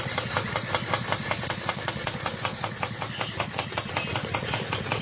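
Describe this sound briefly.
Handmade brass model vacuum engine running steadily.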